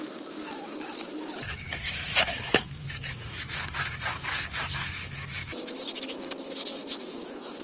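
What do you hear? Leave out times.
Small hand-work sounds from a child's bicycle wheel being restored, in several short takes.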